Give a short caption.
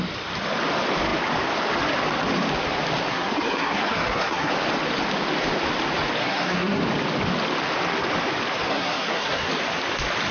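Muddy floodwater of a river running high, over six feet, rushing steadily past a canoe.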